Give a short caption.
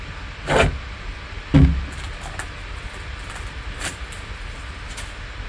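Gloved hands handling a sealed cardboard trading-card box: two thumps as it is picked up and tipped.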